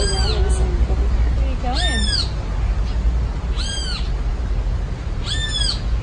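An animal calling over and over: a short cry that rises and then falls, repeated about every two seconds, over a steady low rumble.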